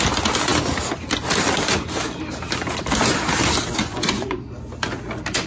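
Kraft-paper bag and the plastic bag inside it rustling and crinkling as they are pulled open by hand, with many sharp crackles.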